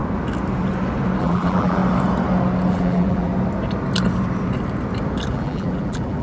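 A person chewing a mouthful of burger with a few short clicks and smacks, over a steady low hum.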